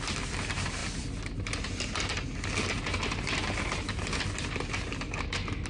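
Parchment paper rustling and crinkling as dry macaron ingredients (almond flour and sugar) are shaken off it into a bowl of batter, with many small scattered ticks.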